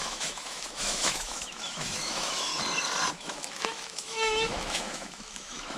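Dry leaf litter and twigs crackling under wheels and feet on a woodland trail. A short, high pitched call comes about four seconds in.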